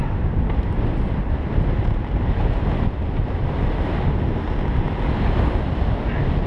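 Wind buffeting the microphone of a camera mounted on a moving road bicycle: a loud, steady, low rush.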